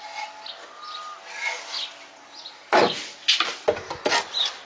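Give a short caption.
A hand screwdriver driving a screw through a metal corner bracket into a wooden trestle jack.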